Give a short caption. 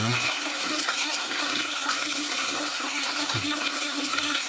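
Water jetting from the outlet of an automatic float valve and splashing steadily into a nearly full tiled bath tank. The tank is still filling, with the water just short of the valve's shut-off sensor.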